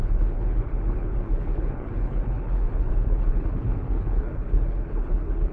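Steady road and engine noise inside a car cabin at highway speed: a constant low rumble with tyre hiss above it.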